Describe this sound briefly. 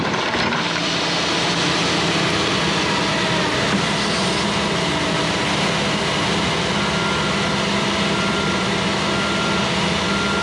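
Hyundai crawler excavator's diesel engine running under hydraulic load while it digs riverbank riprap, with rock knocking and clattering in and out of the bucket.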